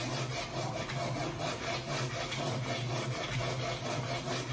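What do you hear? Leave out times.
Sanding block with coarse 40-grit paper scraping rapidly back and forth along a snooker cushion's rubber nose, taking out knife marks to shape its curve.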